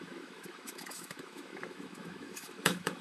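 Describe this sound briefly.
Handling clicks and knocks of a smartphone with a suction cup on its back glass and a plastic pry card on a tabletop.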